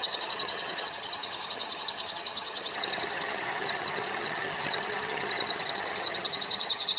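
Small electric motor driving a belt-driven spindle that spins a bamboo fishing rod in its tapered chuck: a steady whirring with a fast, even flutter, cutting off just before the end.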